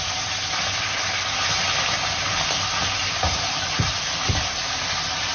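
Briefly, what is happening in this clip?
Pork steaks sizzling as they fry in a hot frying pan.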